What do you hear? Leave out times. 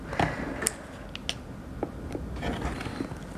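A rotary cutter trims quilt fabric along an acrylic ruler on a cutting mat, giving scattered light clicks and taps.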